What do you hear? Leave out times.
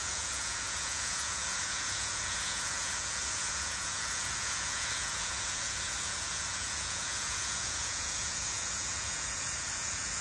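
Steam blowing off from the boiler of the Holt No. 111 steam traction engine.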